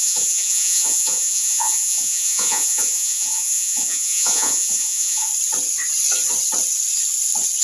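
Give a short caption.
Sliced onions and capsicum frying in oil in a nonstick kadai, stirred with a wooden spatula.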